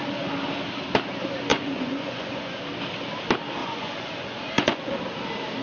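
A large fleet of motorboats running at full throttle together over rough water, a dense steady engine-and-spray noise. About six sharp bangs cut through it.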